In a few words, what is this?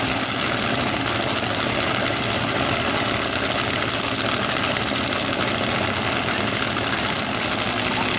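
dragster engine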